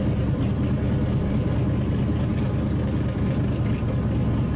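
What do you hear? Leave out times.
Supercharged V8 in a Chevy Vega running on the road, mixed with wind and road noise.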